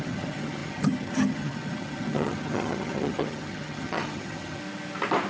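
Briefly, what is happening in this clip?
A portable folding wheelchair ramp being handled and set down at a train doorway.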